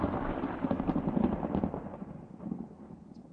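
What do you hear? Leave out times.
Thunderclap.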